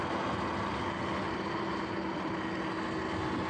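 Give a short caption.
Sur-Ron X electric dirt bike on the move: a steady motor and drivetrain whine over tyre and wind noise.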